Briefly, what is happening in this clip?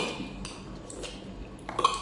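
Mealtime table sounds: spoons and shells clinking against ceramic plates and bowls.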